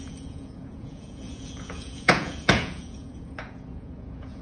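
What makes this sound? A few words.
flamenco dancing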